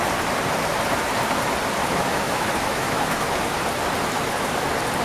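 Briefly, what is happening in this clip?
Heavy rain falling steadily on garden trees and shrubs.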